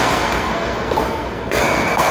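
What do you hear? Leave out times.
Badminton rackets striking a shuttlecock in a rally.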